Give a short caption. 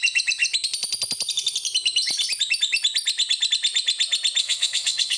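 Lovebird singing a long 'ngekek'.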